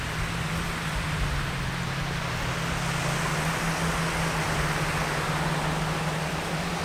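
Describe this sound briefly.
Small waves washing onto a sandy shore, heard as an even rushing noise with wind on the microphone, under a steady low hum.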